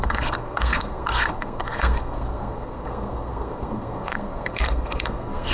Sound effects > Objects / House appliances
A Blistex Lip Medex lid opening and closing.